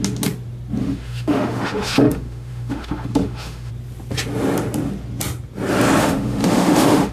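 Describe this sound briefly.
Small neodymium magnetic balls clicking and snapping together as they are handled and pressed into blocks: many sharp, irregular clicks, with a few longer clattering stretches.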